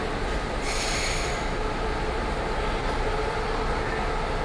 Xindian Line (Taipei Metro), Taipei City - Xindian Line
from Taipower Building to Taipei Main Station, Sony PCM D50 + Soundman OKM II
Taipei City, Taiwan